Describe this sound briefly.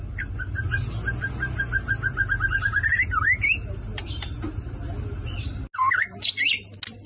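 White-rumped shama (murai batu) singing in fired-up 'emosi' form.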